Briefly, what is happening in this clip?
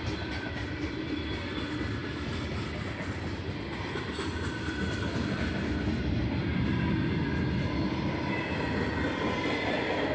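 Freight train cars (tank cars and boxcars) rolling past, their steel wheels clattering steadily over the rail joints.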